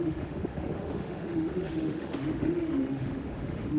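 An indistinct voice talking, not clear enough to make out words, over steady outdoor street noise.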